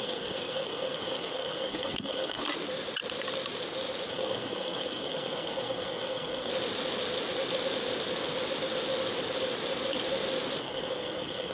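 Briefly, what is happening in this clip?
Muffled sound from a camera in a waterproof housing sinking on a fishing line: a steady low hum and high whine over a faint hiss, with scattered sharp clicks and crackles.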